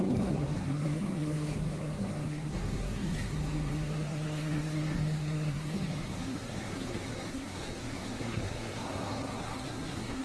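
Low steady drone of a horror film soundtrack, dropping to a lower pitch about six seconds in, with a sharp hit near the end.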